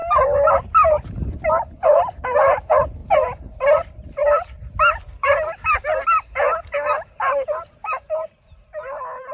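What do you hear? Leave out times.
Beagles baying over and over while running a rabbit track.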